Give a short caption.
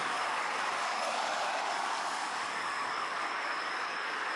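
Cars passing one after another on a rain-wet street, their tyres hissing on the wet road.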